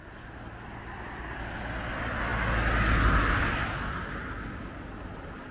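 A car driving past, its noise rising to a peak about two and a half seconds in and then fading away.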